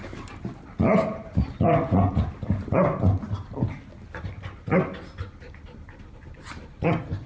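Basset hound giving short, low play barks, about six spaced a second or two apart, facing off with a parrot.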